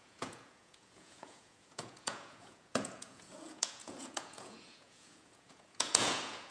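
HP Pavilion laptop's plastic case clicking and knocking as it is opened and its palm rest pressed into place. A string of sharp clicks ends about six seconds in with the loudest snap and a short rattle that dies away.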